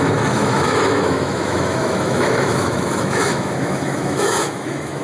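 Dirt-track modified race cars' engines running together as the field passes, with two short, sharp louder sounds about three and a half and four and a half seconds in.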